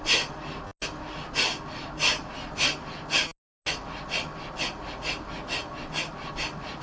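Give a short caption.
Kapalabhati breathing.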